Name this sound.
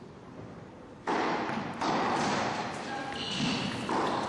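tennis rally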